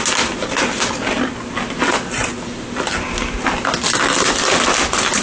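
Potato chips being chewed: scattered crisp crunches, with a denser stretch of crinkly rustling about three and a half seconds in.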